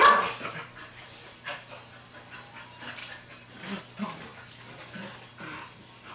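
Two dogs, a German Shepherd/Chow mix and an American Bulldog mix, play-wrestling: one loud, short dog vocalisation about a third of half a second in, then panting and scuffling at a lower level.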